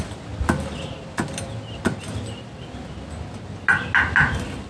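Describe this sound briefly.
Sharp knocks with a short metallic ring from handwork on a knife and its wooden handle. A few scattered single taps come first.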